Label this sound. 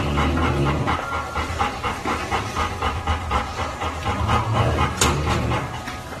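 puppy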